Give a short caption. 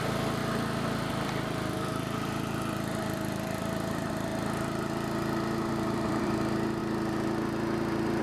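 Briggs & Stratton 3.5 hp Classic single-cylinder engine on a push mower, just caught from a pull start.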